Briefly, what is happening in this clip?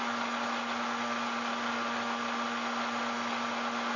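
Countertop juice blender's motor running steadily with an even hum, mixing egg yolks as oil is drizzled in to emulsify them into mayonnaise.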